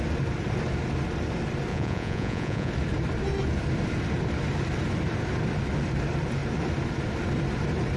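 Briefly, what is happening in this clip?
Vehicle engine running with a steady low hum, mixed with the hiss of heavy rain and wet tyres on the road, heard from inside the moving vehicle.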